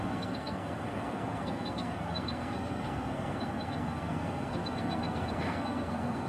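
Ludlum Model 30-6 radiation detector's audio chirping: short high beeps in small scattered groups, then coming quickly and evenly from about four and a half seconds in as the reading rises. Under them runs a steady low engine drone.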